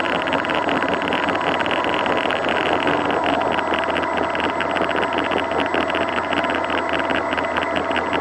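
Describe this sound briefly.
Twin electric motors and propellers of an RC model plane running steadily at one pitch, heard up close from the camera on board, with a fast, even flutter.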